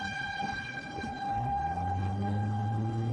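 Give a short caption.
Outdoor tornado warning siren sounding a steady high tone.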